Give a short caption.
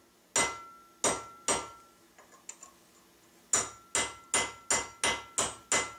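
Small hammer tapping a ramrod thimble over a steel mandrel in a vise, working the metal into shape.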